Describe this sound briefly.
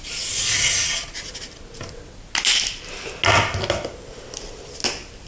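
Felt-tip marker colouring on paper. It starts with quick, irregular scratchy strokes.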